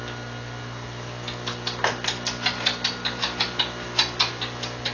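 A steady low electrical hum, with a quick run of light, sharp clicking taps, about four or five a second, starting about one and a half seconds in and stopping near the end.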